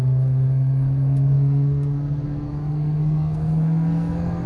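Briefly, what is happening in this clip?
Toyota Vios's four-cylinder engine pulling steadily on a drive, its note climbing slowly and dropping back several times, with road rumble underneath.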